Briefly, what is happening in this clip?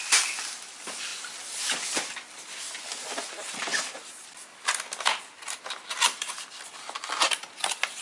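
Clear plastic stretch wrap crinkling and crackling in an irregular run as it is pulled off a cardboard box.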